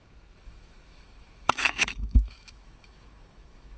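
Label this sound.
brush on canoe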